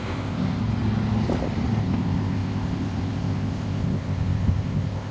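2002 Dodge Ram 2500's 5.9-litre gas V8 idling steadily and smoothly.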